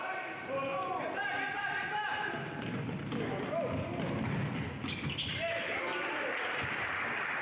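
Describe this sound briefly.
Basketball game sounds in a large gym: a ball bouncing on the hardwood floor and short sharp knocks, under steady shouting and calling from players and benches.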